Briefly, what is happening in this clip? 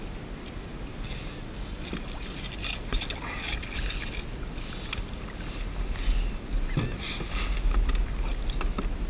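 Water splashing and lapping against a plastic kayak hull as a hooked bluefish is worked alongside, with a few scattered knocks and clicks on the hull and a low wind rumble on the microphone.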